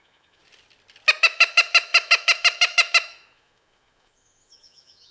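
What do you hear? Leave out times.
Cooper's hawk giving its kac-kac-kac call.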